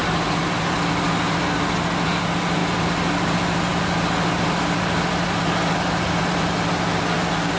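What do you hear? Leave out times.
Fire engines and other fire-scene machinery running steadily: a loud, constant mechanical drone with a low hum underneath.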